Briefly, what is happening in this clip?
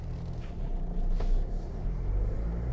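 Cabin noise of a 2009 Jeep Wrangler's 2.8 CRD four-cylinder turbodiesel on the move: a steady low engine and road rumble.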